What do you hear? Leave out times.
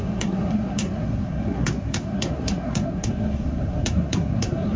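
Hand hammer striking hot 6mm mild steel bar on an anvil: sharp, irregular blows, often in quick runs of several, over a steady low hum.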